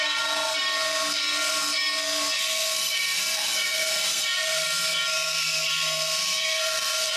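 A Norfolk & Western steam locomotive's whistle blowing one long, loud, steady blast, several notes sounding together over a hiss of steam. The lowest note drops out about two seconds in, and the whistle cuts off right at the end.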